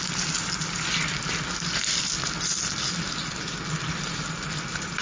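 Burger patties and baked beans sizzling in a frying pan on a gas canister stove, a steady crackly frying hiss over a low hum. Two sharp clicks come near the end.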